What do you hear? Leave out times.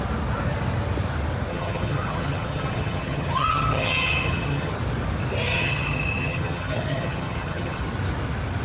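Steady high insect trill over a faint low rumble from a jet airliner passing high overhead.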